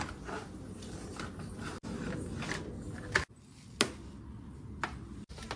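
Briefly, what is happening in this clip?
Hands working on a car's interior plastic trim and wiring: rustling handling noise with several sharp plastic clicks and knocks. The sound breaks off abruptly a few times.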